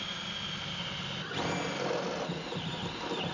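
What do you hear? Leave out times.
Yellow DeWalt cordless drill boring through the steel stiffener bracket's holes into the Tacoma's bed side. After a few sharp knocks.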